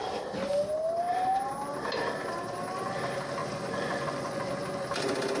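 Wood lathe motor starting and whining steadily up in pitch over about three seconds as the chucked bowl spins up. Near the end, a bowl gouge bites into the spinning bowl's rim in a short, loud scraping cut.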